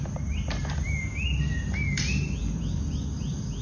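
A bird calling: a couple of rising whistled notes, then a quick run of short rising notes, over a low steady hum. A sharp click sounds about two seconds in.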